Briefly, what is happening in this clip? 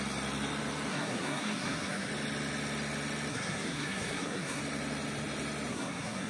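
Heavy diesel engine of a mobile crane running steadily while it hoists a precast concrete bridge girder.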